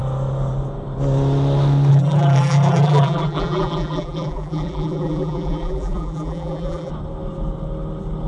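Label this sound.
car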